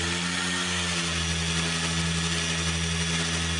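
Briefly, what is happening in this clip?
Cordless polisher's electric motor running continuously as its foam pad works over car paint: a steady hum whose pitch shifts several times.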